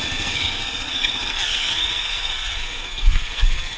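Yamaha Raptor 350 quad's single-cylinder engine running at low speed, heard from on board as a steady, rhythmic exhaust pulse. Two loud, low thumps come near the end.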